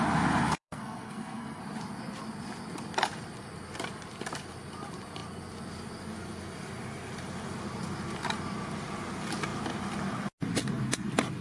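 Split hardwood logs clunking now and then as they are stacked into a pile, over a steady background noise. Near the end a machete strikes kindling against a wooden board in a quick series of sharp chops.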